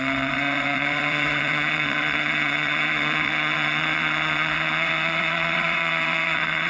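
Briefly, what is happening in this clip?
Yamaha YZ85 single-cylinder two-stroke engine in a 1994 Honda RS125 road racer, held at high revs at speed on track.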